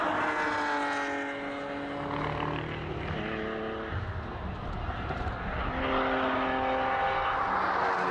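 A BMW E36 3 Series saloon's engine passing close through a corner, its note falling as it goes by and then pulling away down the track, followed by more engine sound from cars on the circuit. The sound breaks off abruptly near the end.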